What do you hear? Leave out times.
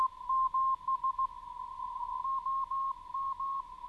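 Morse code (CW) from the QO-100 satellite's narrowband transponder, turned into a tone near 1 kHz by a software-defined radio in CW mode.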